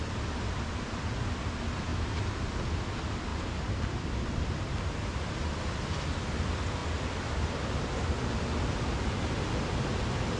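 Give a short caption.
Waterfall and creek cascades rushing steadily, an even wash of water noise.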